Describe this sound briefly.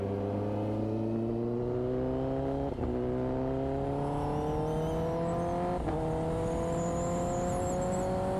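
Kawasaki ZX-10R inline-four through a loud aftermarket exhaust, heard from the rider's seat: it accelerates through the gears with quick, clipped quickshifter upshifts.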